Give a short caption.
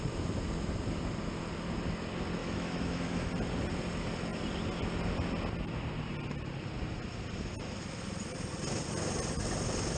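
Racing kart's engine running hard, heard from onboard the kart, under a heavy even rush of noise.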